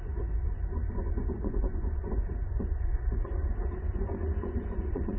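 Steady low rumble of outdoor background noise picked up by the nest camera's microphone, with faint scattered sounds above it and no distinct event.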